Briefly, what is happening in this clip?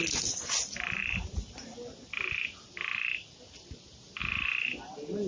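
A frog calling over and over.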